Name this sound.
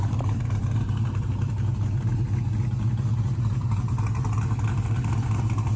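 car engine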